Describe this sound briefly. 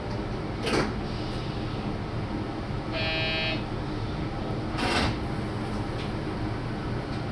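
JR Shikoku 5000-series electric train heard from the driving cab.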